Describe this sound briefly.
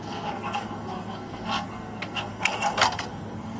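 Light clicks and rattles of a plastic cast-on comb being hung on the metal needles of a Silver Reed SK160 mid-gauge knitting machine. They come in a few short clusters.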